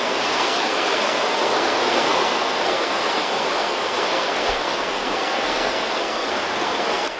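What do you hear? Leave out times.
Heavy storm surf breaking on a rocky shore: a continuous, steady rush of waves, with wind blowing over it.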